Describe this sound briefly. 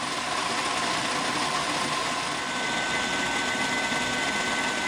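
Bridgeport vertical milling machine spindle running.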